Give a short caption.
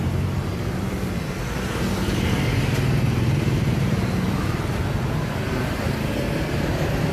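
Street traffic: the engines of cars and motor scooters passing close by over a dump truck's engine running.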